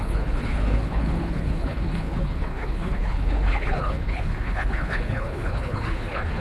Minquan E. Rd., Songshan Dist. - At the intersection
At the intersection, Traffic Sound, The crowd waiting to cross the road, Binaural recordings, Zoom H4n + Soundman OKM II
Taipei City, Taiwan, 20 January 2014, ~16:00